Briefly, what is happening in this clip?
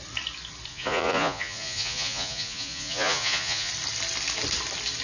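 Sliced ginger and garlic sizzling in hot oil in a small nonstick wok, frying until fragrant.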